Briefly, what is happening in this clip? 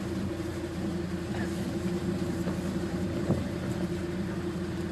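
Small engine of a power sprayer running steadily at a constant pitch, as it pressurises the spray solution fed to a hose-line wand.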